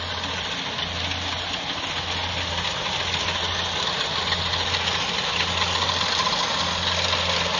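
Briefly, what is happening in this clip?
Kubota DC70 Plus rice combine harvester running under load as it cuts and threshes rice.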